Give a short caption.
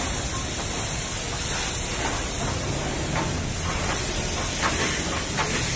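High-pressure water jet from a pressure-washer lance hissing steadily as it sprays against the metal rear doors of a semi-trailer.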